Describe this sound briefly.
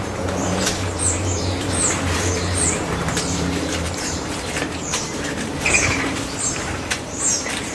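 A flock of European starlings feeding on the ground: wing flutters and many short, high whistles and chirps.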